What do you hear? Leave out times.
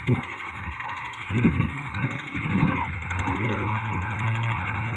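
An ACE 14XW pick-and-carry crane's engine runs steadily while the crane lifts a heavy load.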